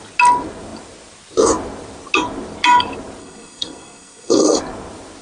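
Metal spoon and fork clinking against a glass baking dish of lontong sayur in broth, several separate short ringing clinks, mixed with close-miked eating sounds from the mouth. About 1.6 s and 4.3 s in come two longer, fuller mouth sounds.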